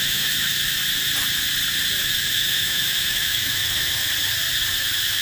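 Steady, high-pitched insect chorus chirring, with a faint low hum that fades out about halfway through.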